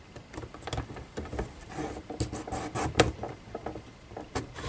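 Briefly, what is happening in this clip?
Cut paper being handled on a paper trimmer: light rustling and small scattered clicks.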